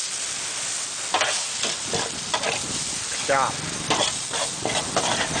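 Stir-fried noodles sizzling in a hot wok with a steady hiss, as they are stirred and scooped, with repeated sharp scrapes and clacks of a utensil against the pan.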